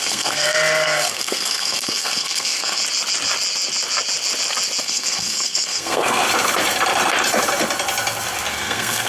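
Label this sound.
bleat and fire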